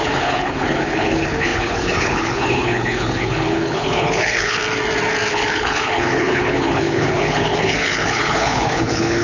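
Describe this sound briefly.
Late model stock cars racing on an oval, their V8 engines climbing in pitch again and again as the cars accelerate off the turns.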